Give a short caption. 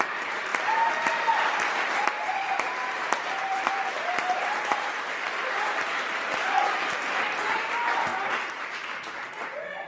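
Audience applauding, a steady mass of clapping.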